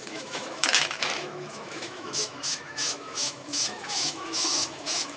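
Aerosol can of matte black spray paint hissing in a string of short bursts, about three a second, after one longer burst about half a second in.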